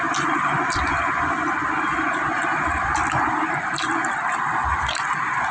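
Paper and foil food wrapping being handled, with a few short sharp crinkles over a steady background hiss.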